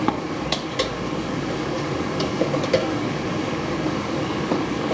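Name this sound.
spatula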